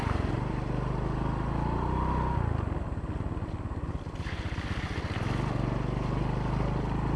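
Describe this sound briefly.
Yamaha scooter engine running under way on a rough dirt track, its note rising and falling several times as the throttle is opened and eased.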